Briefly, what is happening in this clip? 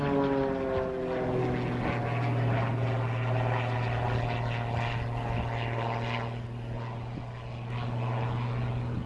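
Single-engine propeller aerobatic plane flying overhead.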